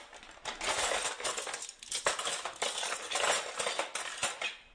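Metal cutlery clinking and rattling together in a dense, irregular run of small sharp clinks.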